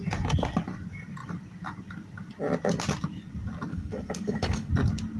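Pliers twisting the bare copper ends of electrical cable conductors together into a splice: irregular small clicks and scrapes of metal on wire, busiest about two and a half seconds in, as the joint is tightened until firm.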